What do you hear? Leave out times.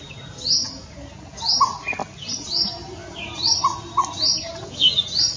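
Bird calls.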